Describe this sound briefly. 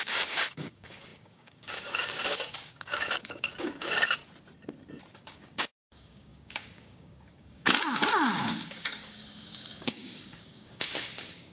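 Hand ratchet clicking in quick runs as the rocker arm bolts are backed out of an LS3 V8's cylinder head, with sharp metal clinks between runs as parts are handled.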